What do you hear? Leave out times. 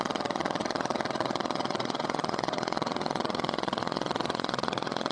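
Engines of wooden outrigger fishing boats running steadily, a continuous mechanical hum with an unchanging pitch.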